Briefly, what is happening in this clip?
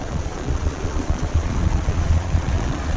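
Shallow river riffle, water rushing steadily over rocks.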